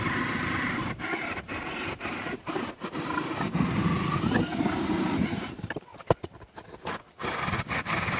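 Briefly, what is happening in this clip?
Cordless drill boring out a switch hole in a boat's dash console, the bit grinding and scraping through the panel.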